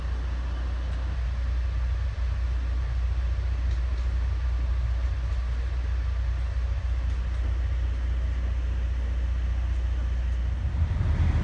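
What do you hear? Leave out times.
Low, steady drone of a passenger boat's engines under way.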